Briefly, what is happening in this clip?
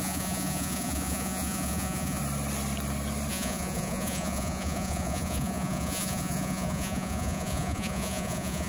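1994 Timberjack 240A cable skidder's diesel engine running steadily under load as the machine drags a hitch of logs.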